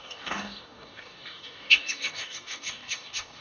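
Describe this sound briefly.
Middle spotted woodpecker nestling calling from its nest hole with short, sharp, high calls.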